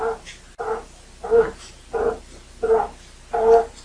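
Large screw cap on a Star Lube-Sizer's pressure assembly being twisted loose by a gloved hand: about six short squeaks, one with each turn, roughly every two-thirds of a second.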